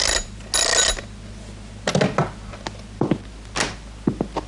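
An old wall-mounted telephone being hung up, with two short rattling noises in the first second. Then a run of scattered knocks and clicks, and a door opening by its handle near the end.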